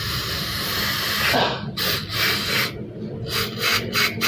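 Aerosol carburetor cleaner spraying onto a mass airflow sensor to clean it: one steady hiss for about two seconds, then a quick series of short spurts.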